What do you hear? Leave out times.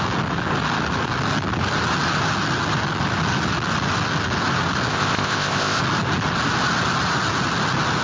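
Steady, loud noise of hurricane wind and heavy surf pounding a pier, with no lulls or separate gusts.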